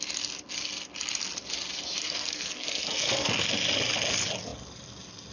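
Clockwork mechanism of a tin wind-up waltzing-lady toy: metallic rattling in short bursts about twice a second, then a louder steady whirr for about a second and a half before it drops back.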